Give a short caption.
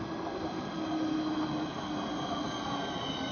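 Southeastern Class 465 Networker electric multiple unit pulling into a station platform. Its motor whine slides steadily down in pitch as it slows, over a steady rumble of wheels on rail, with a set of thin high whines above.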